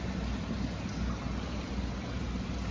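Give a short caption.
Free-flowing hot spring water pouring and splashing through a stone basin into an indoor bath: a steady gushing with a low rumble under it.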